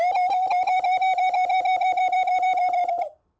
Sound effects > Human sounds and actions
TOONVox-Blue Snowball Microphone, CU Indian, War Whoop Nicholas Judy TDC
An indian war whoop.